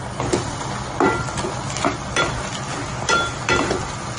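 Wooden spatula stirring shrimp in a frying pan, knocking against the pan in a series of sharp taps, the loudest about half a second in. The buttery sauce sizzles steadily underneath.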